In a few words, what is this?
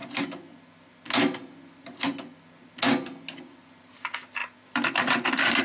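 cassette deck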